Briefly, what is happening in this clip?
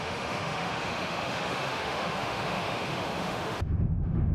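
Strong wind and surf noise on the camera microphone.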